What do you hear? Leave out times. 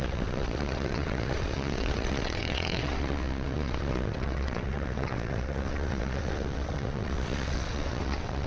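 Many motorcycle engines running together as a long procession of bikes rides by, a steady loud rumble with wind buffeting the microphone.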